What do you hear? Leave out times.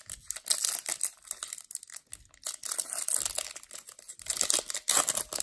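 Foil wrapper of a Topps Chrome baseball card pack being torn open and crinkled by hand: a dense, irregular run of crackles and rips.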